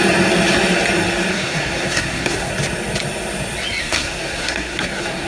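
A deck of oracle cards being shuffled by hand: a few faint, short clicks and flicks of card on card, irregularly spaced from about one and a half seconds in, over a low steady hiss.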